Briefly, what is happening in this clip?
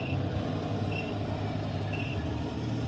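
1/10-scale RC Sturmtiger model tank running on a dirt track with a steady low rumble.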